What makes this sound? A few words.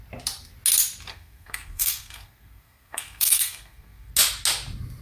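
ratchet wrench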